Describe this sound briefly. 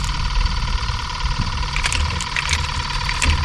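A few light clicks and knocks of a small speckled trout being swung in on the line and unhooked, over a steady low rumble and a constant high hum.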